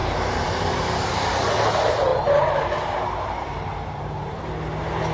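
Lifted pickup truck doing a burnout: the engine is held at high revs while the rear tyres spin and squeal on the asphalt. The tyre noise is loudest about halfway through.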